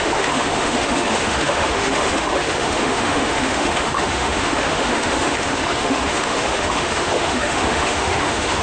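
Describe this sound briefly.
Small, shallow stream flowing over rocks, a steady, even rush of water.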